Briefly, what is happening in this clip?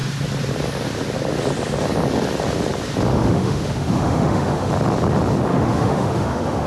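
Small boat's motor running steadily under wind buffeting the microphone and water rushing past the hull.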